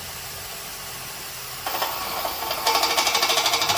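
Cordless drill with a step drill bit boring a hole through a steel exhaust mid-pipe. The motor runs steadily, then about two seconds in the sound grows louder and harsher, chattering fast as the bit cuts into the pipe wall.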